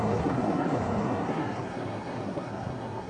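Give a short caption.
Ocean surf washing on the beach.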